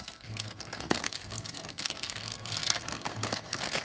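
Crinkling and crackling of a toy surprise ball's packaging being unwrapped by hand, a dense run of small crackles with a sharper one at the start.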